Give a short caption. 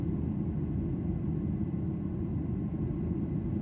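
Cabin noise inside a Boeing 737-800 in its climb after takeoff: the CFM56-7B turbofans and the airflow heard from a seat by the wing as a loud, even, deep rush with faint steady high tones over it.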